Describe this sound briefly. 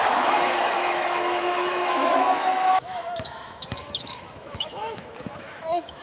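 Arena basketball game sound: a ball bouncing on a hardwood court with many sharp knocks, mixed with voices from the crowd and players.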